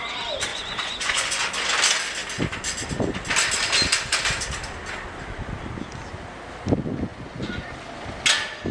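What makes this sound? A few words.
level crossing alarm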